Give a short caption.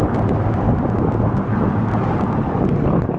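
Songthaew pickup taxi under way, its engine and road noise heard from the open rear with wind buffeting the microphone.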